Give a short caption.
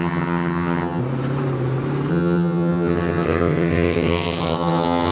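Several performance cars accelerating hard one after another, among them an Audi TT RS and a BMW M3. Each engine climbs in pitch through the revs, drops sharply at each upshift and climbs again, with short breaks between the cars.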